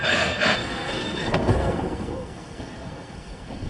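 Sailing yacht's sheet winch being cranked by hand, its ratchet clicking rhythmically with a squeal as the line comes in. The grinding stops under a second in, leaving a lower, even rush of noise.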